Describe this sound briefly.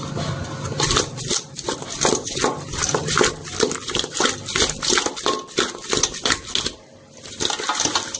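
Raw fish pieces being mixed by hand with spice masala and ginger-garlic paste in a dish. It is a dense, irregular run of small clicks and knocks against the dish, with a couple of short pauses.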